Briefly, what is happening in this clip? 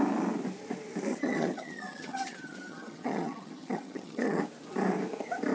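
A litter of three-week-old Jack Russell terrier puppies play-growling as they wrestle, in short bursts.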